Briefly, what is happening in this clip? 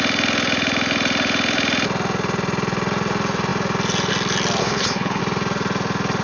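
A small engine running steadily.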